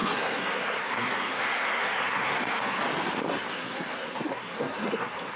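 A car passing on the road alongside, its tyre and engine noise swelling to a peak about two seconds in and then fading, with a sharp knock about three and a half seconds in.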